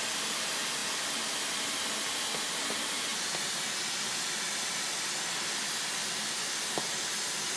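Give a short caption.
Oxy-fuel cutting torch burning through 4-inch-thick steel plate: a steady, loud hiss of the cutting oxygen jet blowing molten slag and sparks out through the bottom of the cut.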